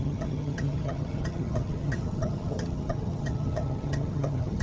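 Car's turn-signal indicator ticking evenly, about three ticks a second, over the low rumble of the engine and road heard inside the cabin.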